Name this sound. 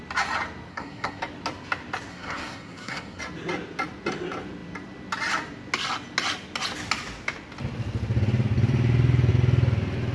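motorcycle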